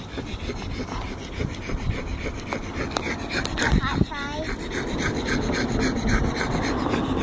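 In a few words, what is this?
dog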